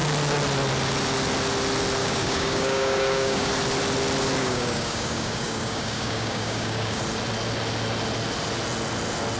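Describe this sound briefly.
Electric motor and propeller of an E-flite P-51 Mustang RC model plane, heard from on board, whining steadily at high throttle through the climb-out.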